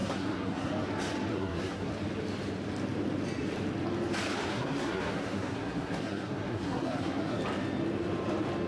Ackerstraße, Mitte, Berlin, Deutschland - Ackerhalle, Ackerstraße, Berlin - supermarket ambience
Ackerhalle, Ackerstraße, Berlin - supermarket ambience. [I used an MD recorder with binaural microphones Soundman OKM II AVPOP A3]